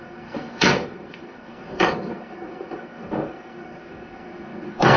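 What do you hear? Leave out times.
Hand-operated blind rivet tool setting LP4-3 blind rivets in an aircraft stabilizer spar. Sharp snaps as the handles are squeezed and the rivets set.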